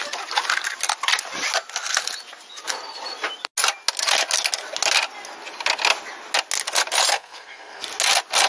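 Old metal hand tools and hardware clinking and clattering as a hand rummages through a bin of them: a run of irregular clicks and clanks, busiest around the middle and again near the end.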